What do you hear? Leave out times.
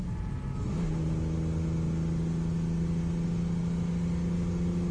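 A 1969 Ferrari 365 GT 2+2's 4.4-litre V12, heard from inside the cabin, pulls steadily.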